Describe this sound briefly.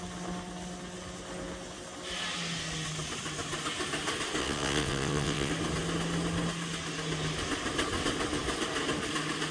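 Belt-driven Waterous circular sawmill powered by a George White steam traction engine. The saw spins free with a steady hum.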